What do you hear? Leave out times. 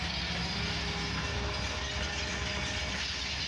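Passenger coaches of a Pakistan Railways train rolling past on the tracks: a steady noise of wheels on rail with a clickety-clack over the joints, and faint thin tones coming and going.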